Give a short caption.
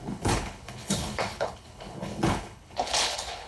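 Scissors snipping through plastic packing straps on a cardboard box, the cut straps snapping and rustling free. It comes as a series of sharp snips and snaps.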